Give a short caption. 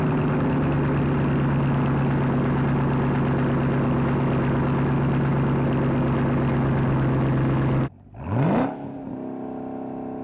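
Chevrolet Camaro ZL1 1LE's supercharged 6.2-litre V8 running loud and steady through an AWE Track Edition exhaust.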